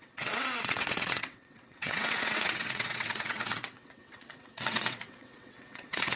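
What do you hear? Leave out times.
An engine idling steadily.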